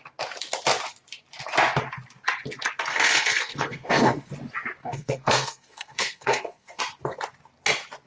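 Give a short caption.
Wrapper being torn off a box of trading cards and the box and its packaging handled: irregular crinkling, tearing and rustling with small knocks, in short bursts.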